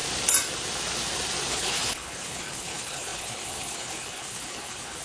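Diced chicken breast browning in oil in a frying pan, giving a steady sizzle that drops a little in level about two seconds in. One brief click about half a second in.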